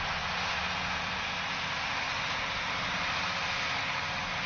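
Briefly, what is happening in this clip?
John Deere 7R 330 tractor's six-cylinder diesel engine running steadily under load while pulling a Köckerling Quadro cultivator.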